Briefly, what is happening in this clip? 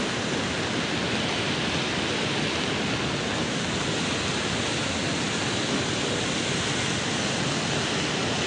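Steady rushing roar of the Alaknanda River in flood, with fast brown floodwater running high.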